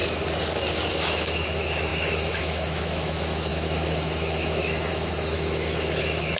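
Steady, even high drone of an insect chorus in the woods. Near the end it gives way abruptly to louder, irregular crackling of footsteps in dry leaf litter.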